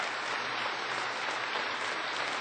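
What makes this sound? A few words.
audience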